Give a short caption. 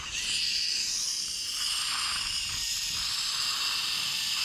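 Zipline trolley running along a steel cable: a few clicks as it sets off.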